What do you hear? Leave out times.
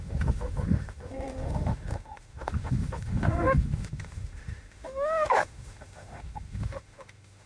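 Several hens clucking.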